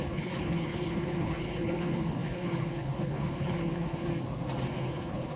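Honeybee colony humming inside the hive, picked up by a microphone among the combs: a dense, steady buzz with a low drone of several held tones.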